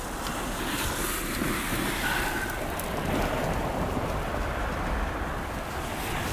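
Wind buffeting the microphone: a steady, low rumbling noise, with a few small clicks near the start.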